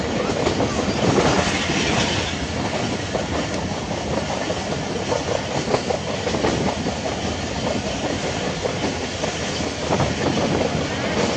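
Passenger train running at speed, heard from on board: a steady rumble and rush of wheels on the track, with repeated clatter as the wheels pass over the rails.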